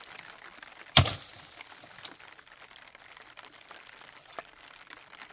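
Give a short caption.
A series of sharp cracks and knocks at irregular intervals, about a dozen, something hard being snapped or struck.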